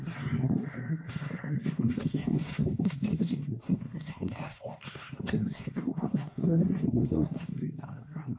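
Indistinct voices of a group walking together, with crackling footsteps on dry ground and a bird calling now and then.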